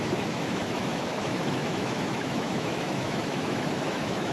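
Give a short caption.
River water rushing over rocks in rapids, a steady, unbroken rush.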